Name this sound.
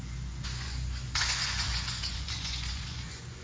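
spray can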